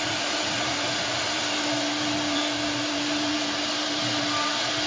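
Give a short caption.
CNC router spindle running at a steady high speed with a constant whine while its bit carves a relief pattern into a wooden panel.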